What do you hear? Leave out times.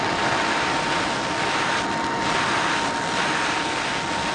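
Hymax 2700kv brushless inrunner motor spinning a 6x4 APC propeller, a steady whine heard from the plane's onboard camera, with wind rushing over the airframe.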